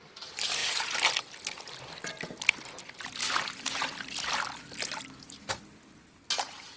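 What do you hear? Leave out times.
Hands swishing and rubbing cauliflower florets in a metal basin of water, with repeated irregular splashes and trickles.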